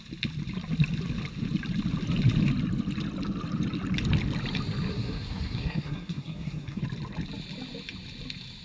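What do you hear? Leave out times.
Underwater sound from a scuba diver's camera.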